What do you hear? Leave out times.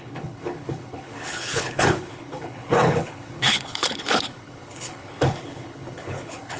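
Irregular knocks, clicks and light clatter of circuit boards and a metal card cage being handled and set down on a work surface.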